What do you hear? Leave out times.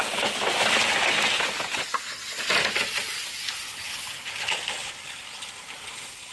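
A green strip being wrapped and knotted around a bundle of green bamboo poles: light rustling and scattered clicks of the strip and poles.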